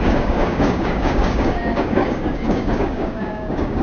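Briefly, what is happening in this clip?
Cab-free passenger view of a London Underground S7 stock (Bombardier Movia) train running on the District line: steady rolling noise.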